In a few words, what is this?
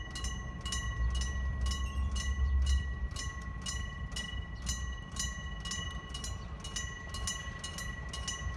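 crossing bell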